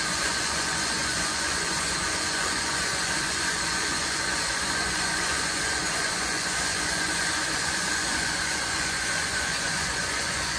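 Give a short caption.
Horizontal band sawmill running steadily, its blade cutting through a log on the carriage, a constant whine over a steady hiss.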